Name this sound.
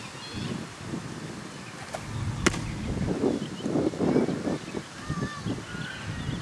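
baseball mitt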